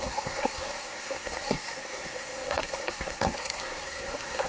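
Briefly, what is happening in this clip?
Underwater recording.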